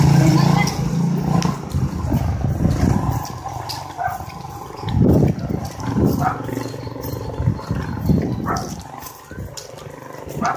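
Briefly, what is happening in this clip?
Street traffic.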